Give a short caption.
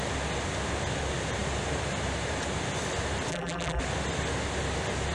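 Steady rushing cockpit noise of an Airbus A320ceo taxiing at low speed, an even rumble that holds without change.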